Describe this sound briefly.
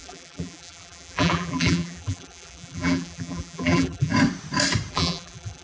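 A wooden board and a metal tool being handled and set in place at a drill press: a string of irregular knocks, clunks and clicks, wood bumping on wood and metal.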